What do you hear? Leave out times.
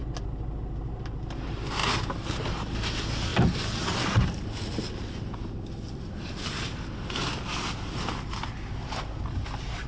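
Peugeot 207 GT's 1.6 16V turbo four-cylinder petrol engine idling, heard from inside the cabin, with a few clicks and knocks of handling in the car.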